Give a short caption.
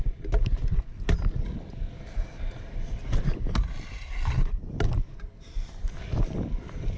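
Pro scooter wheels rolling on skatepark concrete, with many sharp clacks of the deck and wheels landing and striking edges. A heavy wind rumble sits on the rider-mounted camera's microphone.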